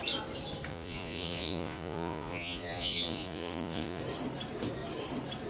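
Caged songbirds chirping and calling in scattered short bursts, the loudest flurry of chirps about two and a half seconds in.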